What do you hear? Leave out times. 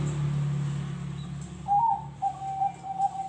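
Zebra dove (perkutut) cooing.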